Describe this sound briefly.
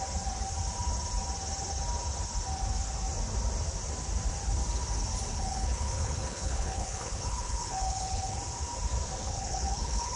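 Steady high buzz of insects in the grass, with a low wind rumble on the microphone and faint clean tones alternating between a higher and a lower note at an uneven pace.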